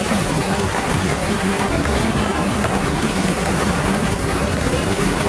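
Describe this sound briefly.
Remote-controlled hovercraft's motor and fan running steadily, heard close up, with wind on the microphone.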